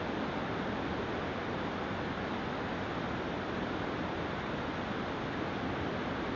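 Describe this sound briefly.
Waterfall in heavy spring flow: a steady, even rush of falling water that does not change.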